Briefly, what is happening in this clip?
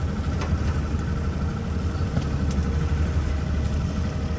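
Boat engine running with a steady low drone, over wind on the microphone and rushing water.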